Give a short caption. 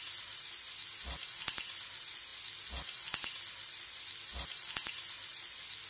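Marinated chicken pieces sizzling as they fry in a non-stick pan: a faint, steady high hiss.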